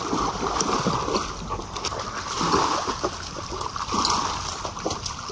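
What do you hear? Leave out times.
A rottweiler splashing about in shallow river water, with irregular sloshing throughout.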